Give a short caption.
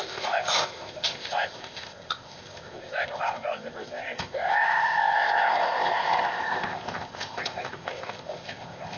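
Weapons striking steel plate armour and a shield in armoured combat.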